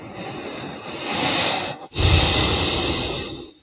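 A man's long, deep breath close to the microphone: a rising in-breath, a brief catch about two seconds in, then a louder out-breath lasting over a second.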